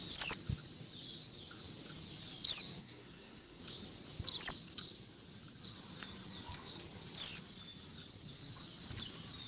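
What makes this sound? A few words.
white-eye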